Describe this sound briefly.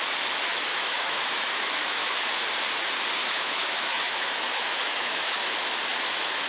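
Steady rushing of water pouring over and below a spillway, a constant even hiss of falling water.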